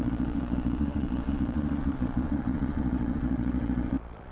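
Motorcycle engine idling, a loud steady rumble with a fast even pulse, that cuts off suddenly about four seconds in.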